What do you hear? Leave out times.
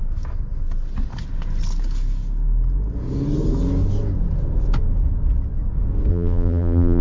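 Alfa Romeo Giulia Veloce's 2.0-litre turbocharged four-cylinder heard from inside the cabin on the move, over a steady low road rumble.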